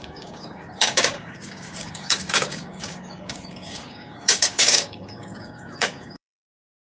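Irregular sharp knocks and clanks from formwork (centering) work, about seven in all, some in quick pairs, over a faint steady hum. The sound cuts off suddenly about a second before the end.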